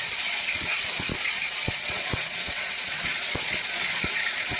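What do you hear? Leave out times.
Marinated fish deep-frying in hot oil in an aluminium kadai.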